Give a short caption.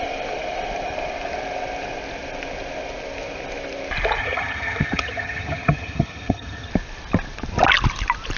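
Sound heard through water by a submerged camera.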